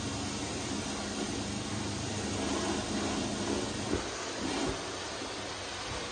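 A grout-cleaning machine runs steadily, a motor hum over a wide hiss of spray and suction. About three and a half seconds in there is a sharp click, after which the hum drops away and mostly the hiss remains.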